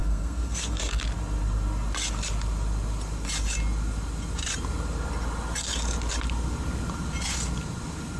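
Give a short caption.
Food being prepared by hand.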